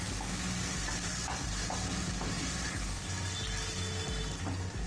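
Mushroom masala sizzling in a kadai with a little water just added, while a wooden spatula stirs and scrapes through it with a few light knocks against the pan. The sizzle slowly dies down.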